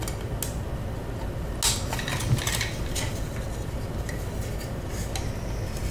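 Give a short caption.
Plastic model kit parts being handled and fitted: a few scattered sharp clicks and taps.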